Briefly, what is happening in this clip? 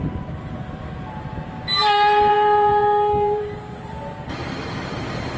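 Diesel locomotive horns sounding over the low rumble of trains.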